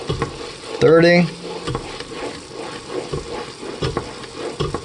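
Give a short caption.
A wooden spoon stirring boiling sugar syrup in a metal pot, with irregular small clicks and scrapes against the pot over the syrup's sizzling bubbling. The syrup is being cooked to the soft-ball stage for bee fondant, nearing 230°F.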